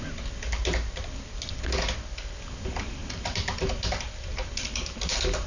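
Computer keyboard typing: irregular, fairly quiet keystrokes, with a quicker run of clicks near the end.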